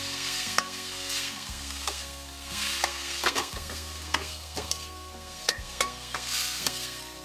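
Noodles sizzling as they fry in oil in a Chinese wok, while a utensil repeatedly scrapes and clinks against the wok to keep them from sticking.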